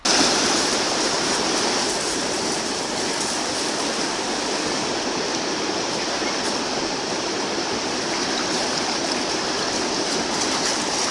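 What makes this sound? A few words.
river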